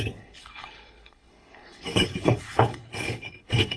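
Refractory firebricks being set down and shifted against one another: a knock near the start, then a run of hard, clinking knocks in the last two seconds.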